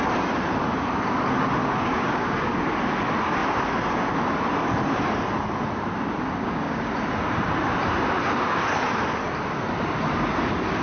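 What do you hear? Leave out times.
Fire truck engines running with road traffic noise.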